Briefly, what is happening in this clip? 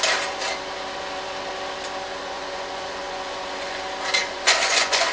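Slide projector changing slides.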